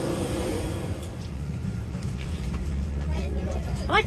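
Steady low drone of a parked Airbus A320 cabin's air and ventilation during boarding, with passengers' voices faintly underneath.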